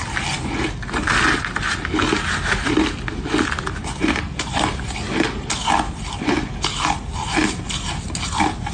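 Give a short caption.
Crushed ice being bitten and chewed close to the mouth.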